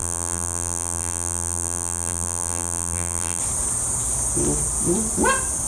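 A steady, high-pitched chorus of insects at dusk, with a low rumble beneath it. Near the end a brief rising vocal sound from a person cuts in.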